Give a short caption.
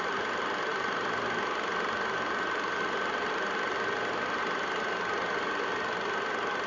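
8mm film projector running steadily, a constant mechanical whir with a high tone held throughout.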